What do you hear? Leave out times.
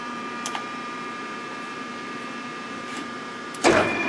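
South Bend G-26T engine lathe running with a steady multi-tone whine.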